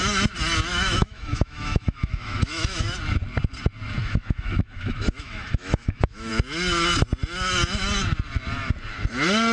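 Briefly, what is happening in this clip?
Motocross bike engine heard from on board, revving hard and easing off again and again, its pitch climbing through each gear and dropping at the shifts. Many short knocks and rattles from the rough track run over it.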